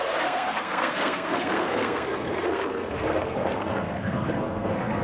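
Loud, steady jet noise from an F-18 Hornet's twin turbofan engines during and just after a high-speed pass.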